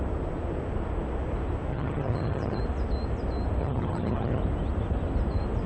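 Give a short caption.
BR Standard Class 4 2-6-4 tank locomotive 80072 working a train of coaches, heard at a distance as a steady rumble, with birds chirping over it.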